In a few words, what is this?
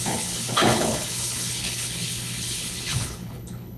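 water tap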